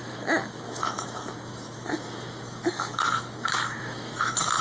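Baby mouthing and chewing a plastic teething toy: faint scattered clicks and crackles, thickest in the second half, with one short baby vocal sound about half a second in.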